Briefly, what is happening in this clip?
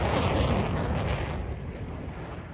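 F-15 Eagle fighter making a low pass with its twin jet engines in afterburner.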